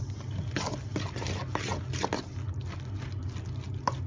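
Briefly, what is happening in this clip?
Metal fork stirring and scraping a wet mix of diced onion, herbs, spices, egg and tomato paste around a stainless steel bowl, with irregular clinks and scrapes of metal on metal. A steady low hum runs underneath.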